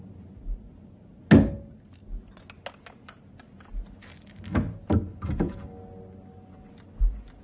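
A heavy thump with a short ring about one and a half seconds in, then a run of small clicks and knocks and three more thumps close together near the middle, with a few dull low thuds between.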